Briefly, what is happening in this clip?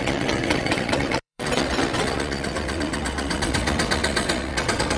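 Road breaker hammering rapidly and continuously, breaking up the road surface at tram-track roadworks.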